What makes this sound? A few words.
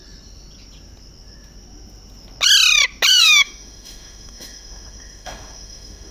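parrot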